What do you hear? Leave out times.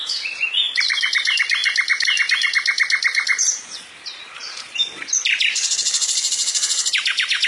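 Common nightingale singing: separate loud phrases of fast repeated notes and trills, high and varied, with short pauses between them.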